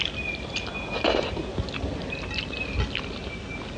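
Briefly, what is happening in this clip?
Close-up eating sounds: chewing and mouth clicks while rice mixed with egg curry is eaten by hand, with fingers working the rice on a steel plate.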